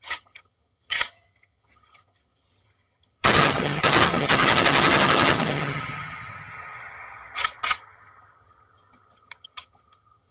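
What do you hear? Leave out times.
Automatic rifles fired into the air: a couple of single shots.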